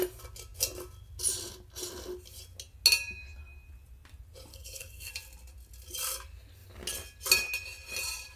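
A drink bottle being handled: its lid and body clink and knock repeatedly as it is opened, lifted to drink from and set down.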